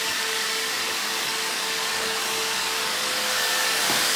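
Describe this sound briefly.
High-speed server fans running inside a desktop PC case.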